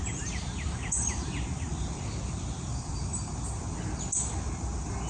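Wild birds chirping outdoors: a run of quick falling chirps in the first second, then two sharp high chips, the second about four seconds in and the loudest, over a faint low steady rumble.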